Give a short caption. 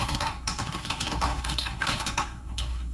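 Typing on a computer keyboard.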